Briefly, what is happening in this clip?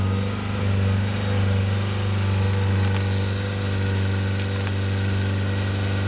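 John Deere 323D compact track loader's diesel engine running hard, its pitch rising and falling as the machine drives on its tracks and works the loader arms and bucket.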